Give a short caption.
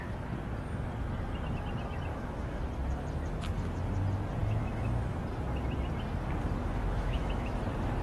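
Low rumble of a distant diesel locomotive approaching, slowly growing louder.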